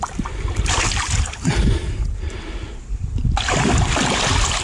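Rainbow trout splashing and thrashing at the water's surface as it is drawn in on the line to be landed. The splashing comes in several bursts, the longest about four seconds in.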